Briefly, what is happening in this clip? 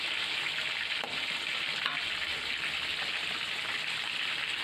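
Sliced jengkol (dogfruit) cooking in a wok of sauce, sizzling and simmering with a steady hiss, with a few faint knocks. The jengkol is being cooked until soft.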